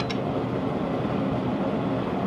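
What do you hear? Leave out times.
Hand-hammer blows on a red-hot 52100 carbon steel knife blank on an anvil, each with a bright ring.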